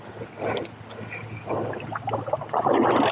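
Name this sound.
fish splashing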